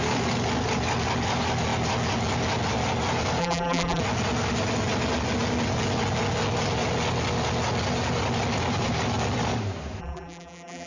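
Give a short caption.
Carbureted race V8 running at a rough, loud idle, revved by hand on the throttle linkage in three short blips.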